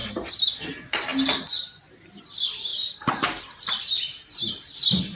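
Small birds chirping in quick, repeated short notes, with a few sharp knocks and brief snatches of voices.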